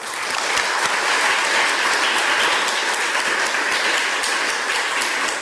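Audience applauding: many hands clapping together, rising quickly just after the start and then holding loud and steady.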